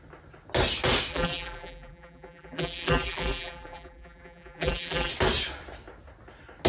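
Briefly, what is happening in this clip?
A Quiet Punch doorway-mounted punching bag hit with four one-two-three combinations: jab, cross, lead hook.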